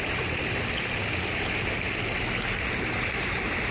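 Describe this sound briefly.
Water gushing from a pipe outlet into a shallow pond, a steady rushing and splashing that does not let up.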